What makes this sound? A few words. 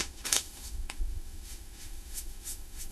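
card pack wrapper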